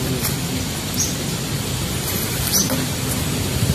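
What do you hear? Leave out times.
Outdoor ambience: a steady low background rumble.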